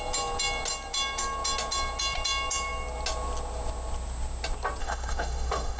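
Railroad grade-crossing warning bell ringing in rapid, evenly spaced strikes, about four a second, stopping about two and a half seconds in. A few fainter clicks follow.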